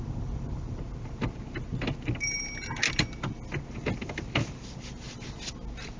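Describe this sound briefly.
Low rumble of a car's engine and road noise, heard from inside the cabin as the car slows to a standstill.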